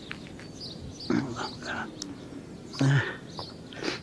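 Two short voiced cries, one about a second in and a louder, lower one near three seconds, over a faint steady background hiss.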